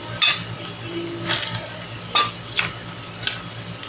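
Eating sounds: about half a dozen faint, sharp clicks and taps from fingers and cutlery on a ceramic plate and from chewing, the first, about half a second in, the loudest.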